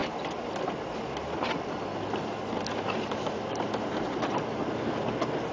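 Interior noise of a 1997 Land Rover Discovery ploughing through deep snow: a steady wash of engine and driving noise, with irregular knocks and clicks over it.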